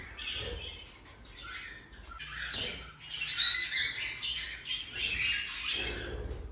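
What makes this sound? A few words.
cockatiel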